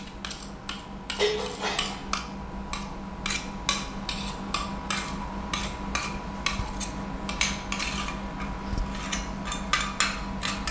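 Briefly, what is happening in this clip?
A metal spoon clinks and scrapes against a steel bowl and plates as rice is scooped and served.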